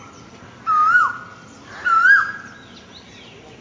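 Two loud, whistle-like animal calls about a second apart, each holding a high note and then wavering and dropping in pitch.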